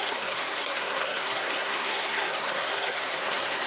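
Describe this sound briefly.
Hornby 3½-inch gauge live-steam Stephenson's Rocket model locomotive running: a fast, even mechanical clatter over a steady hiss.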